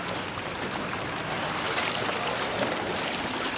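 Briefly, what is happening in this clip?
Steady rush of wind and sea surf.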